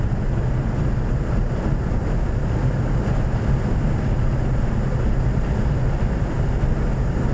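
Steady in-cabin drone of a 2014 Ford Fiesta ST's 1.6-litre turbocharged four-cylinder running at speed, mixed with road and wind noise.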